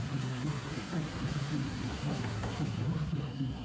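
A round river-rapids ride raft being carried up the slatted conveyor lift, making a steady, loud, low mechanical rumble and rattle.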